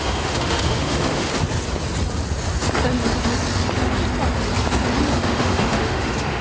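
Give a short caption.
Steady outdoor city noise: a low traffic rumble mixed with indistinct voices.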